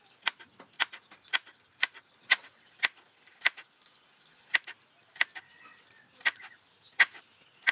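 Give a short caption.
Large kitchen knife chopping through bitter gourd onto a cutting board.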